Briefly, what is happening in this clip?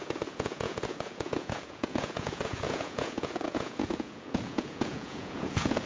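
Fireworks display in a dense barrage.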